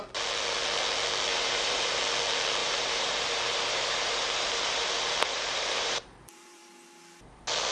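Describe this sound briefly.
Steady hiss of static from a portable radio's speaker tuned to empty medium-wave (AM) frequencies.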